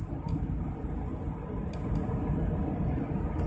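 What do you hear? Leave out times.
Inside a jet airliner's cabin during the takeoff roll: the engines run at takeoff thrust, with a loud, steady low rumble from the wheels on the runway.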